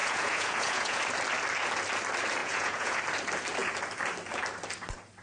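Audience applauding, a dense patter of many hands clapping that dies away near the end into a few scattered last claps.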